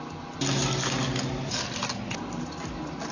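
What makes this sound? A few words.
ice cubes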